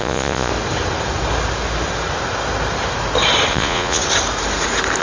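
Soft rustling of straw mulch and a few small knocks as a seedling is handled and planted, over a steady low background rumble. A short, brighter scrape comes about three seconds in.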